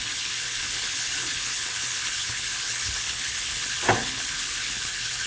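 A 40-ounce bone-in ribeye sizzling steadily on a hot stovetop grill pan as it starts to sear. One short tap is heard about four seconds in.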